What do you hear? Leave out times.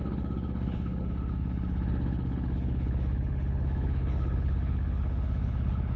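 Hamm HD10 tandem road roller's diesel engine running steadily as the roller drives over paving stones with its drum vibration engaged.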